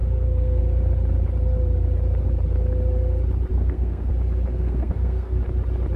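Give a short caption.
Aircraft tow tractor's engine running with a steady low rumble and a humming tone that comes and goes, as it moves an ATR 72-600 turboprop whose own engines are shut down.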